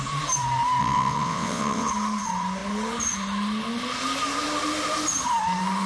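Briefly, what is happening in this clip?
Toyota Mark II's turbocharged 1JZ-GTE straight-six revving up and dropping again and again through a drift.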